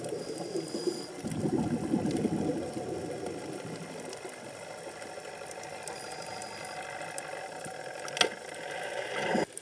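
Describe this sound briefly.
Underwater sound on a coral reef.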